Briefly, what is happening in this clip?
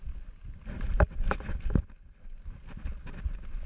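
Mountain bike descending a dirt forest singletrack: tyres rumbling over dirt and roots, with frequent sharp knocks and rattles from the bike over bumps and wind buffeting the GoPro's microphone.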